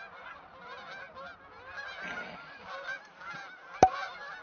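A flock of geese honking overhead, many overlapping calls at once. About four seconds in there is a single sharp, loud knock.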